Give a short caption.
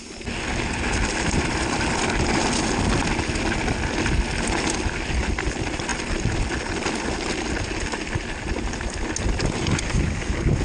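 Wind buffeting an action camera's microphone as a mountain bike rolls fast down a gravel track, with rumbling tyres and scattered sharp clicks and rattles from the stones and bike.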